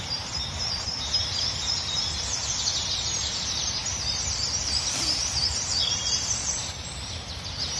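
Wild birds singing: many short high chirps and trills repeating quickly, over a low steady rumble.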